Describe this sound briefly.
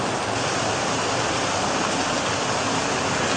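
HO-scale model trains running on the layout: a steady whir of small motors and metal wheels rolling over the track, with a faint low hum underneath.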